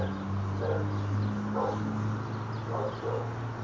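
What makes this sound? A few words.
dog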